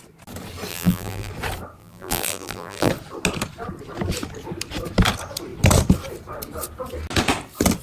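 Handling noise of hand tools on a wooden board: a metal strip, nail and pliers knocking and clicking against the wood, about eight sharp taps at uneven intervals with light scraping between them. The loudest knock comes about two-thirds of the way through.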